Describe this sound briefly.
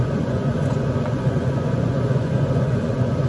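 A steady hum and whir, like a fan or appliance motor running evenly, with no distinct knocks or splashes.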